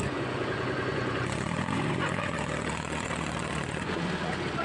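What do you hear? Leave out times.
Mahindra 275 DI tractor's three-cylinder diesel engine labouring in deep mud, revved hard in four bursts with quieter running in between.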